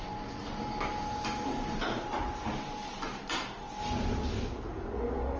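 Rope-traction passenger elevator: the doors slide shut with a few clicks and a knock, then the car starts down with a low steady rumble.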